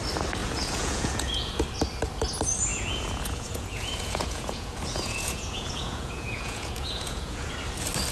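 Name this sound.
leaf rustling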